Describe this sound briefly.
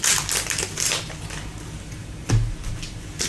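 Stack of Upper Deck hockey trading cards being handled and flipped through by hand: quick papery swishes and rustles of card stock.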